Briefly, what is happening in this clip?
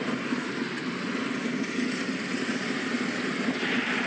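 Road noise of a moving car heard from inside the cabin: a steady low drone with tyre hiss on a wet road.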